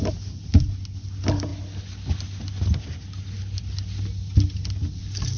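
Angler fighting a hooked bass from the deck of a bass boat: a steady low hum with scattered knocks and taps of tackle and feet on the deck.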